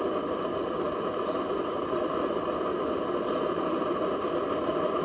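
Vegetable-oil cook stove running with its air blower turned up, a steady whirring rush under the burner flames.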